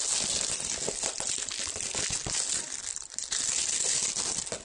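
Plastic wrapping crinkling and tearing as a sealed box of trading cards is unwrapped, a busy run of crackles and small snaps.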